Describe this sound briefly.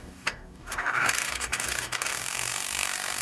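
Impact wrench hammering out a front strut-to-knuckle bolt.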